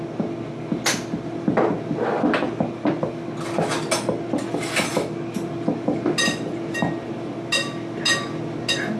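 Kitchen clatter: a string of light clinks and knocks like dishes or utensils being handled, several of them ringing briefly like struck glass or china, over a faint steady hum.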